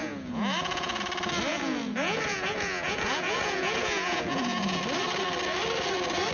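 A superbike engine being revved hard over and over, each blip climbing quickly in pitch, sometimes holding at the top, then falling back. The blips come faster in the second half.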